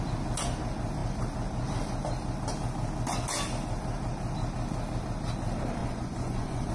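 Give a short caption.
Dump truck engine running steadily while its tipped bed unloads wood chips, with a few sharp knocks.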